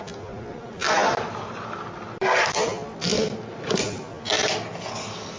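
A fingerboard's wooden deck and wheels clacking as it is flicked, popped and landed on a clear acrylic rail and tabletop: sharp clacks about once a second, some with a brief scrape after them.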